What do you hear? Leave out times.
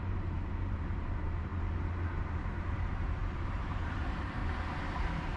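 Car driving along a city street: a steady low rumble of engine and road noise that holds even throughout.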